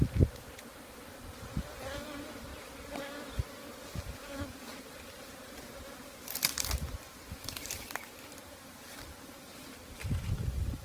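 Honey bees buzzing around an opened top-bar hive, stirred up and agitated after a comb bar was lifted. Single bees' buzzing rises and falls in pitch as they fly close past. A few sharp knocks and rustles come about halfway through.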